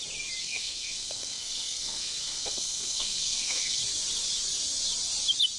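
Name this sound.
bird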